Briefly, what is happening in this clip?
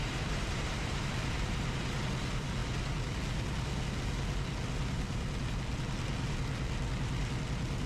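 Steady noise inside a moving truck's cab in heavy rain: the engine's low, even drone under a constant hiss of rain and tyres on the wet road.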